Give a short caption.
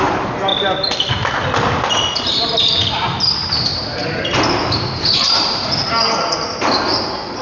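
Live indoor basketball game: a basketball bouncing on a hardwood gym floor, sneakers squeaking in short high chirps, and players' voices calling out, all echoing in a large gym.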